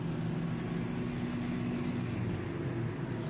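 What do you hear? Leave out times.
An engine running steadily nearby, a low hum holding a few steady tones.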